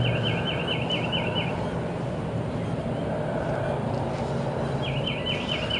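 A songbird singing a quick trill of about eight repeated high notes, twice, several seconds apart, over a steady low hum.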